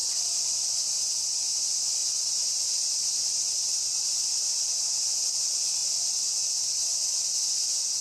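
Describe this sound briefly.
A steady, unbroken, high-pitched chorus of summer insects. Four faint, short clicks sound over it.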